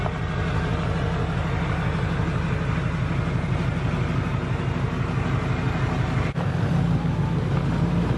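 Duramax 6.6 L V8 turbodiesel in a lifted Chevy Silverado, with cat, muffler and resonator deleted, running loudly at low speed as the truck rolls slowly along. The sound changes abruptly about six seconds in.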